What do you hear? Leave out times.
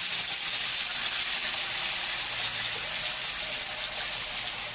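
Tap water running steadily from a washbasin faucet, splashing into the sink and over a kitten being rinsed under the stream.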